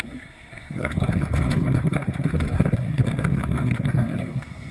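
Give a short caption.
Scuba diver breathing through a regulator.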